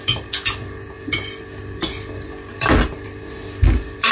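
Metal forks picking at a roast duck and clinking against the plate, with scattered small clicks and scrapes. There are a few louder clinks and a dull knock in the last second and a half.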